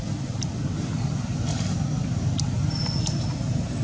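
Steady low rumble of a motor vehicle engine running, with a few faint high clicks over it.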